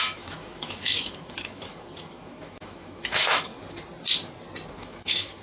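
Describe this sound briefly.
Toy rifle firing.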